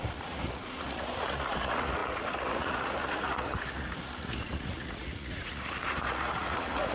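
Wind rushing over the microphone of a moving mountain-bike rider, steady throughout, with the bike's tyres rolling over dirt and gravel underneath as a low rumble.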